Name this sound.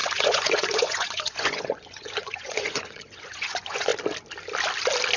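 water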